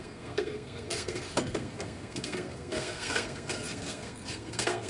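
Several clinks and knocks of a metal ladle and tongs against a steel cooking pot as boiled corn kernels are scooped out, over a steady low background rumble.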